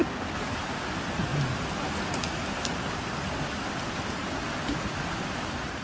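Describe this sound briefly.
Small brook rushing over a rocky cascade, a steady hiss of running water.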